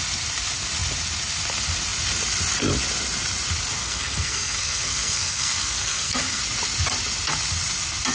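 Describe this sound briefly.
Chicken wings sizzling on a barbecue grill, a steady hiss.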